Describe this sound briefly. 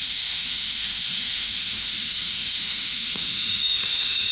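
Steady hiss from an old 1937 radio broadcast recording, heard in a gap between lines of dialogue.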